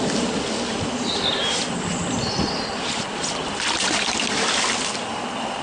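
A magnet-fishing magnet on its rope is thrown into the canal and lands with a crackling splash about three and a half seconds in, lasting about a second.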